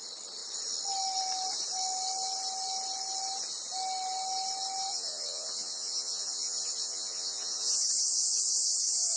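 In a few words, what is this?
insects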